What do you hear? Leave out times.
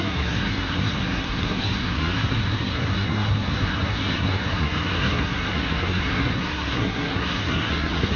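Container wagons of an intermodal freight train rolling past at steady speed: a continuous, even rumble of wheels on the rails.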